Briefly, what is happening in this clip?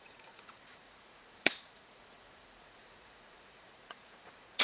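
Dry dead sticks being snapped by hand and over a knee for fire kindling.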